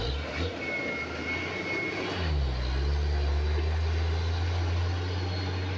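Diesel tanker truck engine running hard as it drives past, its low note dipping about two seconds in and then holding steady, with a thin high whistle over it at first. The sound cuts out briefly near the end.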